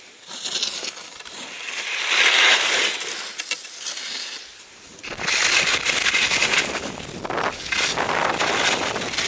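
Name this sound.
skis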